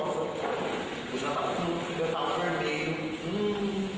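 A man's voice making wordless vocal sounds into a cupped hand: held hummed tones broken by short mouth clicks, in the manner of beatboxing or vocal imitation.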